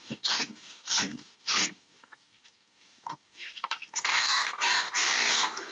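A few short paintbrush strokes brushing over a painted wooden wardrobe door, then, after a pause, a hand-pump spray bottle misting water onto the paint in several quick hisses near the end.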